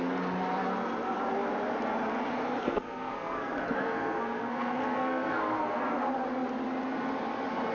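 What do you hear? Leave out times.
V6 touring-car racing engines at speed, several cars together, their pitch rising and falling through acceleration and gear changes.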